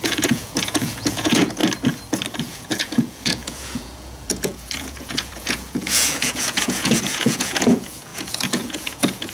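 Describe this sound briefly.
Hand screwdriver driving screws into a battery chainsaw's plastic housing: rapid, irregular clicking and scraping as the bit turns in the screw heads.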